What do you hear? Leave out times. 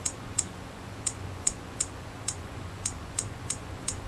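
Key-press clicks from an HTC Magic's TouchPal on-screen keyboard as a sentence is typed.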